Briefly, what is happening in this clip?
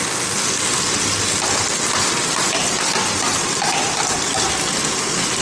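Hot oil sizzling steadily in a non-stick kadhai as ground urad dal paste is scraped in from a plate onto frying ginger and hing, with scattered light clicks and scrapes of utensils against plate and pan.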